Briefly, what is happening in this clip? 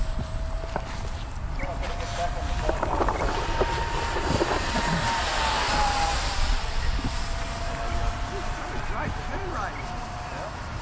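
50 mm electric ducted fan of a 3D-printed F4D Skyray RC jet whining in flight.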